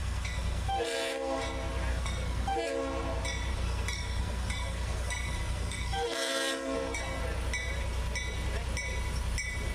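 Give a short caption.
Small diesel switcher locomotive USS #45 running as it brings a passenger coach in, sounding its horn in short blasts.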